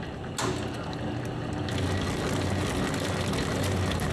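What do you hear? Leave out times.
Food-factory machinery: several sharp knocks.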